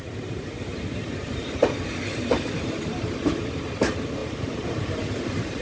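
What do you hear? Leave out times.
Taiwan Railways Chu-Kuang express coaches rolling past as the train pulls out: a steady low rumble with wheels clacking now and then over rail joints.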